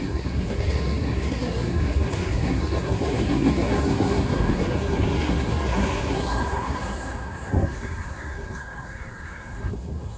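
Freight train rolling past with wheels clattering on the rails, its rear distributed-power locomotives, GE ES44C4 diesels, going by. The rumble fades away once the last unit has passed, with one sharp clunk about seven and a half seconds in.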